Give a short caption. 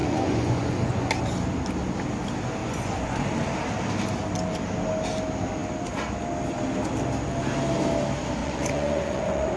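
Motor vehicle running: a steady low engine drone with road noise.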